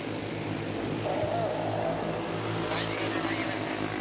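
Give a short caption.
Flathead go-kart engines running flat out as the karts race around a dirt oval, a steady multi-tone engine drone with no break.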